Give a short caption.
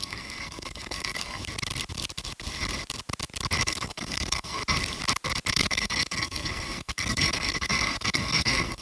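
Wind-driven typhoon rain pattering and scraping on the camera housing, with uneven gusty noise on the microphone.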